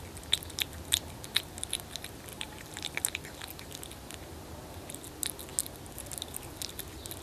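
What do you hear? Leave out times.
A kitten eating soft wet cat food from a plate close to the microphone: a run of quick, irregular wet chewing clicks, broken by three dull low thumps.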